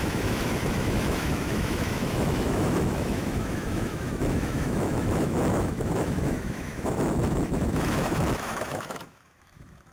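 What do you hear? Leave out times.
Wind rushing loudly over a camera mounted on a Doppelraab RC glider in flight, a steady rush of airflow noise.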